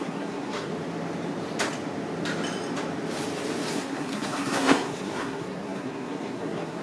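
Steady ventilation hum in a kitchen, with a few light clicks and clatters over it; the loudest comes a little after halfway.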